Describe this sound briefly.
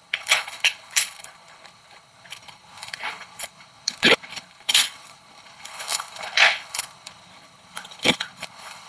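Metal parts and hand tools being handled while working on a demolition hammer: irregular clicks, taps and light clinks with short pauses between them, and a few sharper knocks.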